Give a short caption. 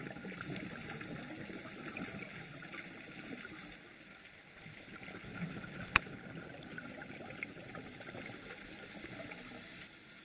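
Underwater sound heard through a camera housing.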